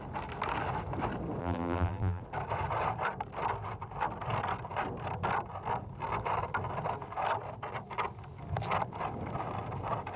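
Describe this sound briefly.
Wind buffeting the microphone of a balloon-tethered camera rig, with many irregular knocks and scrapes as the rig swings and rubs on its line.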